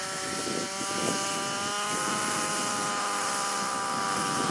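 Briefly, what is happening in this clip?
Radio-controlled Align T-REX 700 DFC helicopter's gasoline engine running on the ground with its main rotor turning.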